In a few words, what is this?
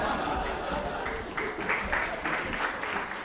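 audience applause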